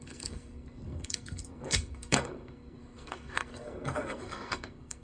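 Kraft-paper album pages and small craft magnets being handled on a cutting mat: light paper rustling with a scatter of short sharp clicks, the loudest two close together about one and a half seconds in.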